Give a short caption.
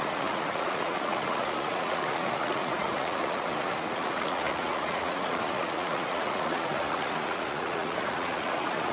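Stream water rushing steadily over rocks, a constant even wash of noise.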